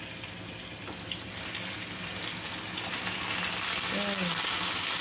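Marinated chicken wings sizzling in hot oil in a frying pan as they are put in. The sizzle grows steadily louder as more pieces go in.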